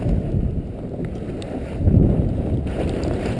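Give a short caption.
Wind buffeting an action camera's microphone as a skier descends on skis over snow: a steady low rumble with three brief louder surges.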